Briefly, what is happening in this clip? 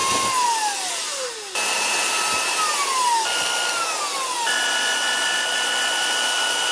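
Jeweller's piercing saw cutting thin brass plate in quick, uneven back-and-forth strokes.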